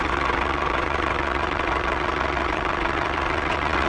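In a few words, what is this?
diesel engine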